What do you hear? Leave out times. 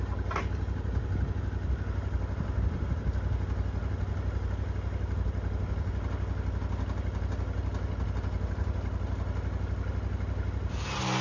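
Log Father LF 2236 portable band sawmill: its engine runs at low speed with a low rumble.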